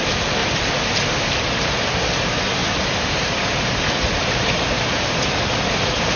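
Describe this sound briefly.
Steady rainfall: an even hiss of rain falling on surfaces, with a few louder single drops ticking now and then.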